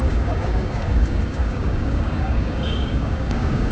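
Busy city street at night: a steady low rumble of traffic with indistinct chatter of passersby.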